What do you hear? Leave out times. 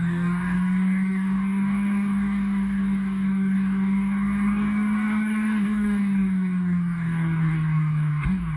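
Onboard sound of a four-cylinder sports motorcycle engine at part throttle with wind rushing over the camera.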